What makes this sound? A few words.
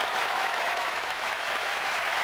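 applause, waves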